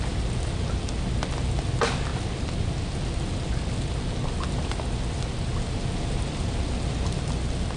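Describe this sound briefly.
Ice-glazed tree branches in an ice storm, crackling and shedding ice: a patter of scattered clicks and cracks over a steady low rumble.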